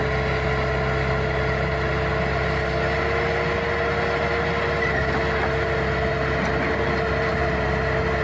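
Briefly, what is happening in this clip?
Bobcat 873 skid steer loader's diesel engine running steadily while its backhoe attachment is worked.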